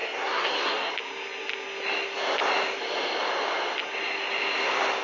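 Steady hiss of an open aircraft radio/intercom channel between transmissions, swelling slightly now and then, with a faint steady hum and a few small clicks.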